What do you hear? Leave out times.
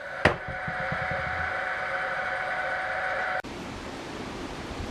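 Paslode gas-powered framing nailer shooting nails into pine framing timber.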